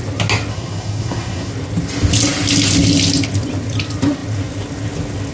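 Kitchen tap run for about a second, water splashing into the sink, with a light knock shortly before and another after.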